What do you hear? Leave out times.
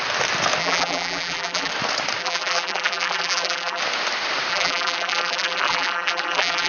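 Red Fire firelighters burning in small open flames.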